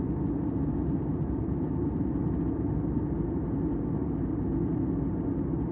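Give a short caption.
Cabin noise of a jet airliner in cruise: the steady, even rumble of engines and airflow heard inside the passenger cabin.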